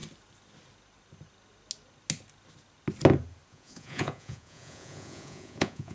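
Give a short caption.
Hands laying double-sided adhesive tape along a tablet display's frame and handling small tools: scattered sharp clicks and taps.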